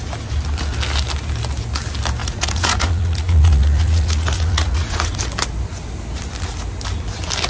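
Clear plastic bag crinkling and crackling in irregular sharp bursts as it is untied and unwrapped from the base of a plumeria cutting.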